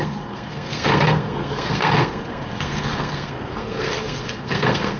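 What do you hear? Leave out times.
Metal spiral potato masher knocking and scraping against a steel pan while mashing boiled kale and potatoes, in quick irregular clanks.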